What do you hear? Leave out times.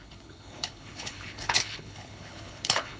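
A dog eating from a bowl.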